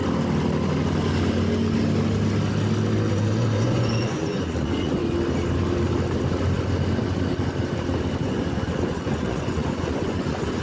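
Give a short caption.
Motorcycle riding under way.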